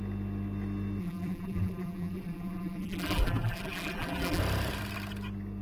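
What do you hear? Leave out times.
Industrial overlock sewing machine running, its motor giving a steady hum.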